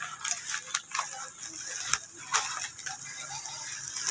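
Plastic bubble wrap crackling and crinkling in irregular snaps as it is sliced open with a small knife and handled.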